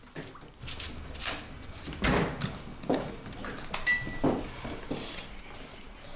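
Breakfast-table clatter: cups, plates, cutlery and packets handled and set down on a table, a string of light knocks and clicks with one louder knock about one and a half seconds in.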